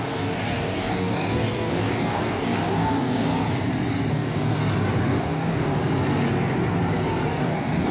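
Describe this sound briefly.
A pack of dirt modified race cars' V8 engines running hard around a dirt oval. The engines are loud and continuous, with several pitches overlapping and rising and falling as cars accelerate off the turns and pass.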